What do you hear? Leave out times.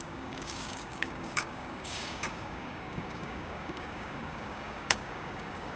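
Scattered sharp metallic clicks and taps, about ten in all.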